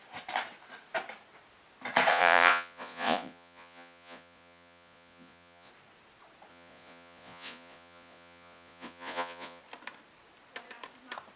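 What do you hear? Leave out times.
LEGO plastic bricks clicking and clattering as hands fit and pull pieces on a build: irregular light clicks.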